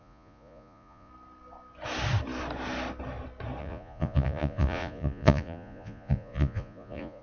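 Typing on a computer keyboard: a run of uneven keystroke clicks from about four seconds in. A short rushing noise comes about two seconds in.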